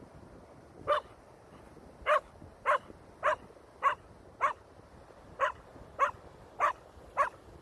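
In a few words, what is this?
dog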